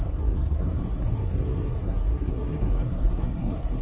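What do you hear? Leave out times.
Car driving, heard inside the cabin: a steady low rumble of engine and tyres on the road.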